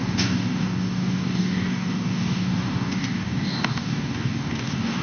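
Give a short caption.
A steady low engine hum, with a few sharp clicks and a faint, steady high-pitched tone.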